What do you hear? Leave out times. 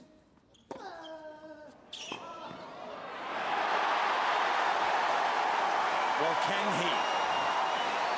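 Tennis rally on a hard court.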